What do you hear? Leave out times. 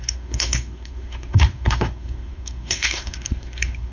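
Scattered sharp clicks and light knocks of Zebra Clickart retractable markers being handled: a pen clicked and set down on the desk, another picked up and clicked.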